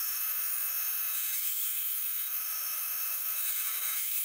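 Belt grinder running while a steel knife blade is ground on its belt to form the bevel: a steady high whine and hiss with no low end.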